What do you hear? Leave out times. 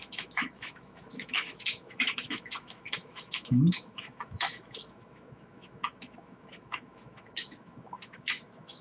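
A person chewing mouthfuls of macaroni and cheese close to the microphone, with many small sharp clicks of mouth and fork, and the fork scooping against the foil tray.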